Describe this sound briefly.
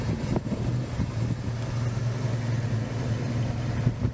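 Classic C1 Chevrolet Corvette's V8 engine running at low speed with a steady, low note as the car rolls past and drives away.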